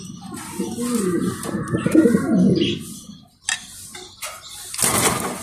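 A domestic pigeon cooing, a run of low, rolling coos over the first half. A sharp clatter follows about four and a half seconds in.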